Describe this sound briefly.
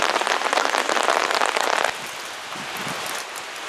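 Rain falling, a dense patter of drops.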